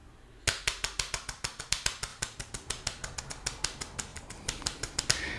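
A computer keyboard being typed on: a quick run of key clicks, about eight a second, starting about half a second in and stopping just before the end. It is picked up through the microphone with no noise suppression applied.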